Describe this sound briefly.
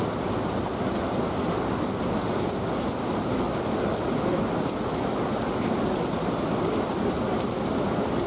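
Heavy downpour: a steady hiss of rain falling and splashing on wet pavement.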